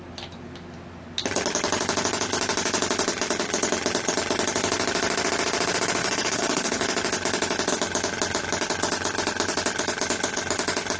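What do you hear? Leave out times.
Miniature brass horizontal model engine being started by hand-spinning its flywheel. A few light clicks.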